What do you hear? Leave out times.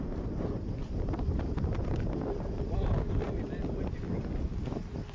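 Wind buffeting the microphone in a heavy, fluttering rumble, with footsteps crunching on loose gravel.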